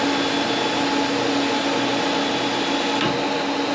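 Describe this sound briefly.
3D printer working: the stepper motors whine and sweep in pitch as the print head moves, over the steady hum of its cooling fans.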